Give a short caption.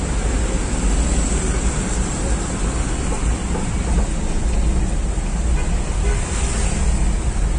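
Busy street traffic heard from a moving vehicle: a steady low rumble of engines and road noise.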